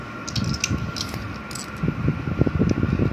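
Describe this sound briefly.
Plastic Lego bricks clicking and clattering as they are handled and pressed together on a tabletop, with scattered sharp clicks and soft rubbing and handling noise. A faint steady hum runs underneath.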